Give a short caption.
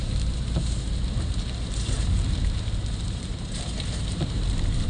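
Rain falling on a car's windshield and body, heard from inside the moving car, with scattered small ticks of drops striking the glass. Under it runs a steady low road rumble and the hiss of tyres on the wet road.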